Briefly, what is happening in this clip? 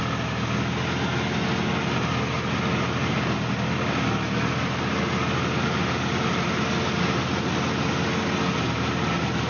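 Sonalika DI-50 RX tractor's diesel engine running at a steady speed while the tractor drives along, heard from the driver's seat.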